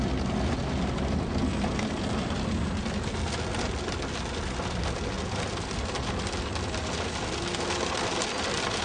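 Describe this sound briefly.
Heavy rain drumming on a car's roof and windows, heard from inside the cabin, over the low steady rumble of the vehicle driving along a flooded road.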